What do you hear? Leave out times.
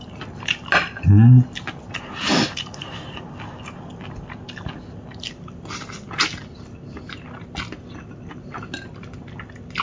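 A person eating spicy fried noodles close to the microphone.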